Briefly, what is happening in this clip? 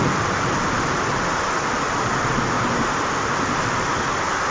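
Heavy rain falling steadily and loudly.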